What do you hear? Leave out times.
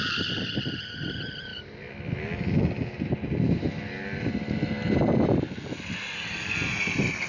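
Piaggio Zip 4T scooter's small four-stroke engine revving up and down over several edited takes.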